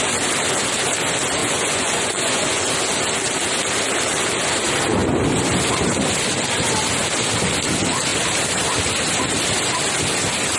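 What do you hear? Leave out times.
Heavy downpour: rain pelting the pavement and splashing into shallow floodwater in the street, a dense, steady hiss.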